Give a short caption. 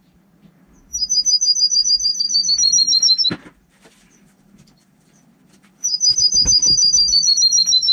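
Songbird singing.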